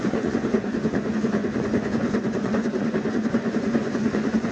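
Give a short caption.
A train running along the track: a loud, steady rumble that holds even throughout, with no pauses.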